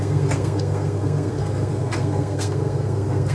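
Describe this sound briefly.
Proxxon PD 250/E bench lathe running steadily: a low, even motor hum with a few light clicks scattered through it.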